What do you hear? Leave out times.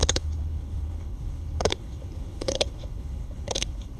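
Scissors snipping through the rib bones of a fluke (summer flounder) one after another.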